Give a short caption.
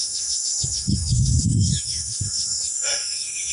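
Outdoor ambience of a steady high insect drone with scattered bird chirps.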